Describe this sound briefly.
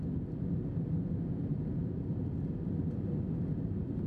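Steady cabin noise inside an Airbus A320 airliner on its descent to land: the low rumble of airflow and the turbofan engines, with a faint steady hum running through it.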